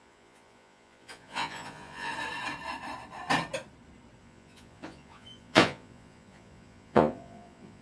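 Kitchen handling noise: a short scraping, rustling stretch about one and a half seconds in, then a series of sharp knocks and clunks, a second or so apart, as things are set down or cupboard doors shut.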